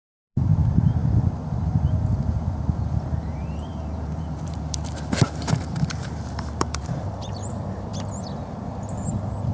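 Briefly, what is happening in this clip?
Placekicker's foot striking an American football off a kicking holder.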